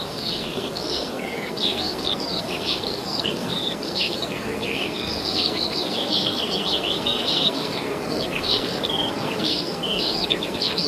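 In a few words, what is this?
bird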